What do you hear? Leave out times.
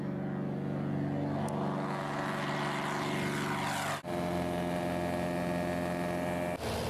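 Light single-engine propeller airplane taking off at full power.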